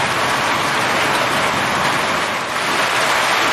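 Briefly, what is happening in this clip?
Heavy rain falling steadily, with a few brief low thumps or rumbles.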